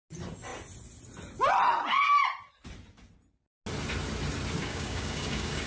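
A person gives one short, loud scream, rising and then falling in pitch, about one and a half seconds in. After a moment of silence, a steady hiss of running water starts, a top-loading washing machine filling.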